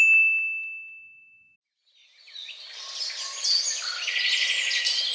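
A single bright ding, struck once and fading over about a second and a half. About two seconds in, birds begin chirping and keep going.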